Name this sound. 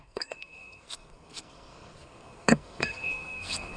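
axe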